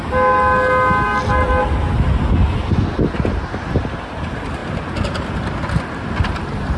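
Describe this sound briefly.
Street traffic with a vehicle horn honking.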